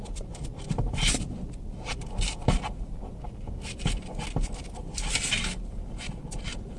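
Paper yarn rustling and scratching as it is pulled through stitches with a 5 mm crochet hook: faint, irregular scratches and small clicks, with a couple of louder rustles.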